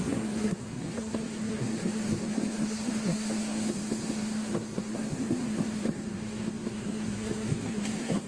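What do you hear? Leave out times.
Speedboat engine running steadily at speed, with wind buffeting the microphone.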